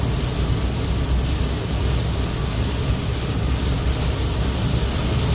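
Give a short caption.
Steady in-cabin road noise of a car driving on a wet, slushy highway: tyre hiss from the wet pavement over a low engine and road hum.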